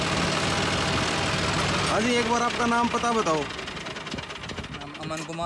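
John Deere 5310 tractor's three-cylinder diesel engine running steadily, then dying away about three and a half seconds in.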